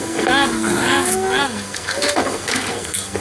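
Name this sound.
voices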